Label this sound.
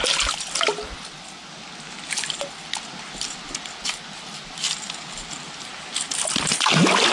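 fish splash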